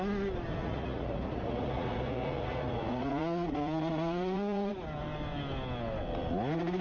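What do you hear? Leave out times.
A 2019 KTM 150 SX's single-cylinder two-stroke engine at full riding load, revving up through the gears and backing off again in repeated waves.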